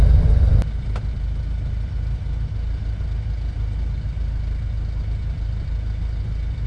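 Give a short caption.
Low, steady drone of a single-engine light aircraft's piston engine and propeller while taxiing, heard from the cockpit.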